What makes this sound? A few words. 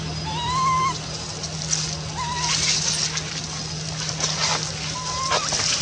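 monkey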